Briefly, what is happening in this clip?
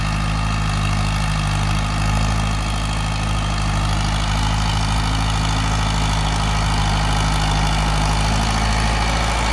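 Ford farm tractor's diesel engine working under load as it pulls a seven-disc plough through the soil.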